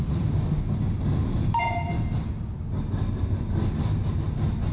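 Norfolk Southern mixed freight train's cars rolling by, a steady low rumble with the clickety-clack of wheels over rail joints. A brief high squeal sounds about two seconds in.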